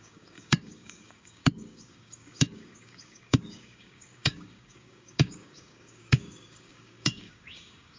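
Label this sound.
tamping bar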